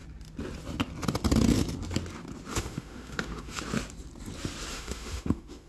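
Packing tape and cardboard being torn and pulled open on a parcel by hand, with irregular crackling and crinkling as the box is handled; loudest about one to one and a half seconds in.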